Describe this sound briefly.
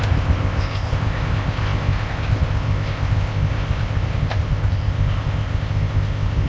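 Motorcycle running, heard from a camera mounted on the bike. A steady low rumble runs under an even hiss of noise.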